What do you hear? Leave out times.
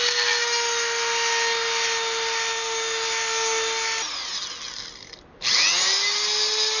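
A handheld electric rotary tool drilling a hole in a thin steel feeler-gauge blade clamped in a vise.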